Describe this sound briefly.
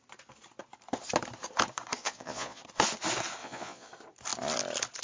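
Card packaging handled close to the microphone: rustling and scraping of cardboard and foil wrapper.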